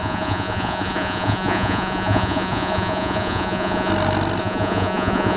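Kubota M9540 tractor's four-cylinder turbo-diesel engine running steadily under load as it pulls a ripper plough through dry soil, with a steady whine coming in about a second in.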